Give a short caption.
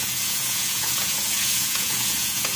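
Raw chicken breast pieces sizzling in hot oil with fried onions and garlic in a metal pot, stirred with a spatula that scrapes and taps the pot now and then.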